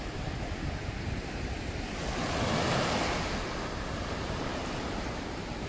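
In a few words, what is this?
ocean waves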